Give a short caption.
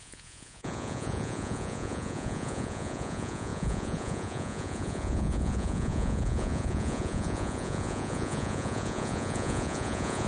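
Rain falling, in three segments that change abruptly: a quieter stretch.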